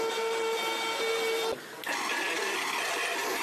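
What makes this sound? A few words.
grinding wheel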